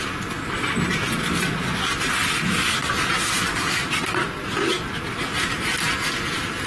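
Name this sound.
cardboard box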